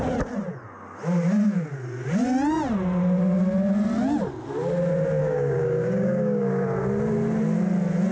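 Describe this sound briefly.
FPV quadcopter's brushless motors (Emax Eco II) whining.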